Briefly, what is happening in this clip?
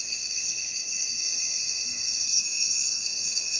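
Night insect chorus of crickets or katydids: a dense high-pitched trilling over a steadier single-pitched tone.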